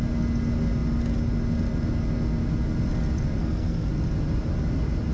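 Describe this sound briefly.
Airliner engines at take-off power heard from inside the cabin: a loud, steady rumble with several steady hum tones over it, through the take-off roll and climb-out.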